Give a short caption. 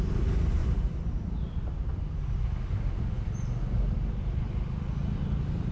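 Wind rumbling on the microphone and road noise from a slowly moving vehicle.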